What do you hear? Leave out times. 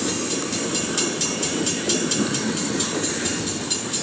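A double-stack container train's cars rolling past at close range: a steady rumble of steel wheels on rail, with a few brief high-pitched wheel squeals.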